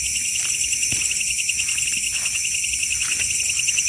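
Night insect chorus: crickets trilling steadily, several high, fast-pulsing voices at different pitches layered together, with a few faint knocks.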